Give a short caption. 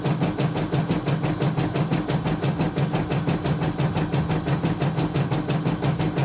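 CNY E960 computerised embroidery machine stitching a design. The needle bar runs at a fast, steady rate, giving a rapid, even tapping rhythm over the motor's running sound.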